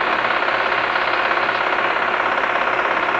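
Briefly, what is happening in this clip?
Film projector running: a steady, fast, even mechanical clatter from the film advance and shutter.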